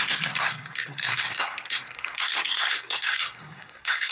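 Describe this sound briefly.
Many small marbles rolling and clattering down a plastic marble-run track, a continuous patter of clicks as they spin through a funnel and bounce along curved and wavy channel pieces.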